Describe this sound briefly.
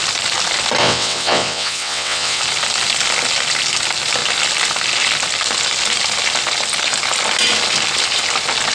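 Chicken wings frying in hot oil in a stainless steel pot, a steady sizzle, as metal tongs turn them over. A few sharp metal clinks of the tongs against the pot.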